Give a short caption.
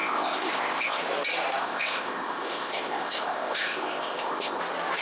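Char koay teow (flat rice noodles) stir-frying in a hot wok: a steady sizzle under rapid, irregular clacks and scrapes of a metal spatula against the wok.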